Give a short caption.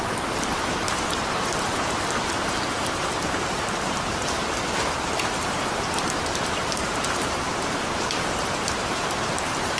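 Steady rain: an even hiss of falling rain with scattered sharp ticks of individual drops hitting close by.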